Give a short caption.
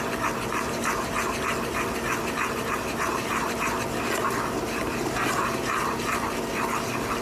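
Chili powder and turmeric in oil being stirred in a small pan as it heats to make a coloured chili oil.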